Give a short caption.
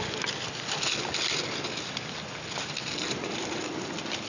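Spanish goats browsing on a cut cedar tree: scattered snaps and rustles of twigs and branches.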